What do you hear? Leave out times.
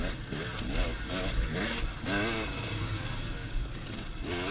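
Husqvarna TX 300 two-stroke dirt bike engine revving up and down over and over as it is ridden along a trail, with occasional knocks and rattles.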